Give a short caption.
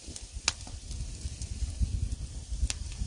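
Wood campfire crackling, with scattered sharp pops, a few of them loud, over a steady low rumble.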